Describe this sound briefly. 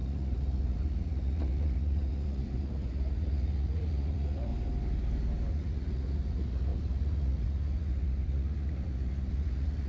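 Twin MTU diesel main engines of a fast passenger ship idling at the quay, heard at the stern exhaust outlets.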